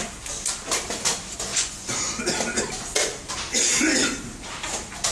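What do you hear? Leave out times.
Wooden chess pieces clicking and knocking on boards.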